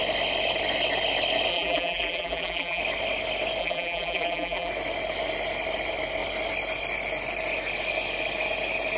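Electric compressor nebulizer running with a steady mechanical hum, feeding medicated mist through tubing to a puppy's face mask.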